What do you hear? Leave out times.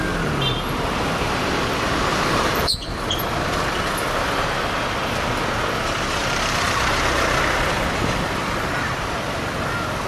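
Dense city-street traffic heard from a motorcycle moving through it: a steady mix of engine and road noise from jeepneys, scooters and trucks.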